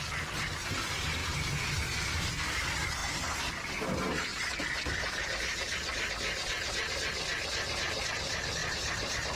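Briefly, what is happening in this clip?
Pet grooming vacuum running steadily, its hose and rake head sucking loose undercoat out of a Shetland sheepdog's coat.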